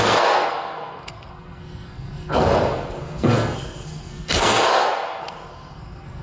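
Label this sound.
revolver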